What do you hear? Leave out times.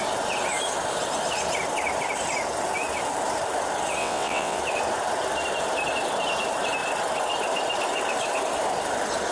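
Steady rushing background noise with small birds chirping again and again over it.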